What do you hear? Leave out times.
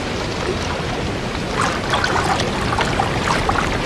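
Sea water lapping and sloshing gently around a floating raft of vegetation: a steady wash with small, soft splashes.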